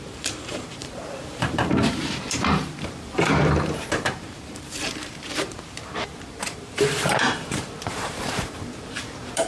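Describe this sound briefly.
Scattered clicks and knocks of hats being handled and fitted onto a hat heat press's curved platen.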